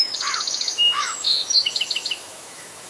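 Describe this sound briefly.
Birds calling.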